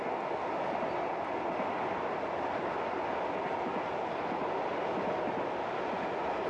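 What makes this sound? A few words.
freight train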